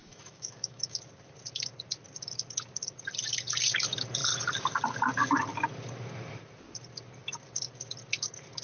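Cold tap water running in a thin stream into a small cup held under the faucet and spilling into the sink, heard as a patter of small splashes and drips.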